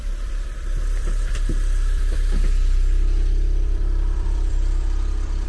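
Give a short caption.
Car driving away and along a winding road, heard as a loud, steady low rumble of engine, tyres and air.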